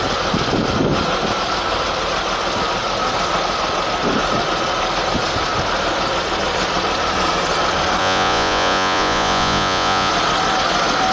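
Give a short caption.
Belarus 1221 tractor's six-cylinder diesel engine running steadily and slowly getting louder.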